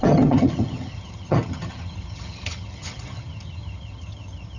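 Two heavy thuds about a second apart as firebricks are set down on a workbench, the first ringing on briefly, followed by a couple of faint clicks.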